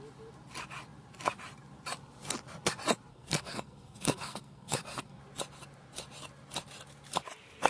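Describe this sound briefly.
Steel cleaver chopping a long fish into chunks on a thick wooden chopping block.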